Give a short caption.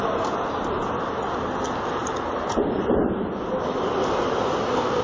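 Steady city traffic noise, with a few faint sharp knocks of a tennis ball being struck during a rally.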